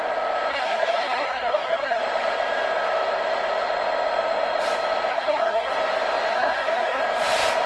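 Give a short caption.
Class 66 diesel-electric locomotive, its EMD two-stroke V12 engine running with a steady drone that grows slightly louder as it draws a freight train slowly past.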